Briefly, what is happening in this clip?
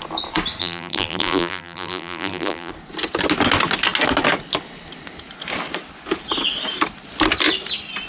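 Plastic parts of a Dyson DC41 vacuum cleaner's ball housing being handled and taken apart with a screwdriver: irregular clicks, knocks and rattles of plastic, screws and tool.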